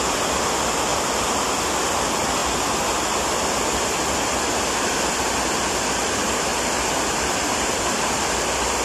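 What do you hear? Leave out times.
Steady rush of running water.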